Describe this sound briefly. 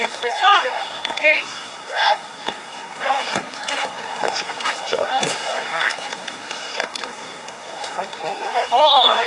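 Shouts and calls from players and sideline spectators across an open soccer field, coming in scattered bursts.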